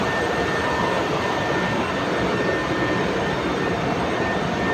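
Ship's engine-room machinery running: a loud, steady mechanical din with a thin steady whine on top.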